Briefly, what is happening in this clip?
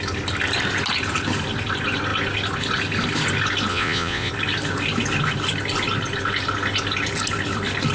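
Wet kitchen handling sounds: a knife slicing raw sea cucumber on a plastic cutting board, with water dripping over a low steady hum.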